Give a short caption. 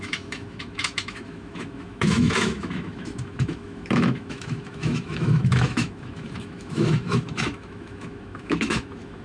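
Irregular clicks, knocks and rattles of the Daewoo SDA1247's plastic housing and heater assembly being handled and pulled apart by hand.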